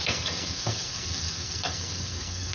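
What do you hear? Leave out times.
A spatula stirring and tossing dried shrimp and almonds in a nonstick frying pan, with light clicks and scrapes.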